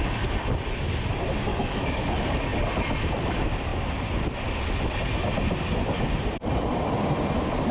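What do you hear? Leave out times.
Passenger train in motion: a steady, loud running noise of the coaches' wheels on the track.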